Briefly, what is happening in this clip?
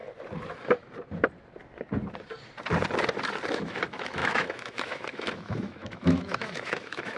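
Stiff paper wrapping crinkling and rustling as it is folded back by hand.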